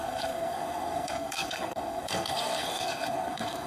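Long metal ladle clinking against the wok and a bowl while skimming the scum off boiling water in which chicken heads are blanching, a few sharp clinks, the loudest about two seconds in. A steady hum runs underneath.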